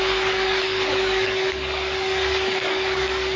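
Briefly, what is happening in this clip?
Numatic Henry Wash vacuum cleaner running steadily, its motor giving a constant whine. Irregular scrapes and clatters come from the brush nozzle being worked over concrete paving slabs.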